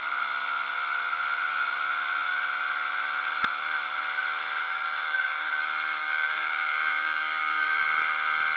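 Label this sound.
motorized bicycle engine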